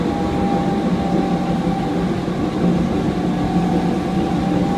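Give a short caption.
Loud, steady running of heavy electrical plant machinery: a constant low hum with a higher whine that slowly dips and rises in pitch several times.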